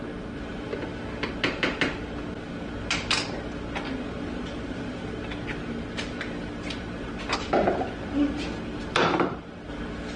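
Light clinks and clicks of a metal measuring spoon and small bottles being handled over a blender jar, with a sharper click about nine seconds in.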